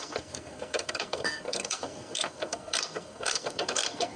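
Hand ratchet clicking as bolts are tightened on a car's wing bracket, a short burst of sharp metallic clicks about every half second.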